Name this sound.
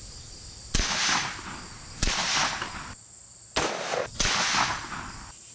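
rifle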